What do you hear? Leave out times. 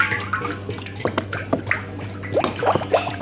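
Cooking oil poured from a large plastic jug into a big iron wok, a thin stream trickling and splashing into the oil pooling in the pan, with irregular small drips and ticks.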